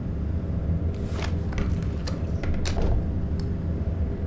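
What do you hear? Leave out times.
Light clicks and knocks as a metal-chassis RC car is turned over and handled on a wooden table.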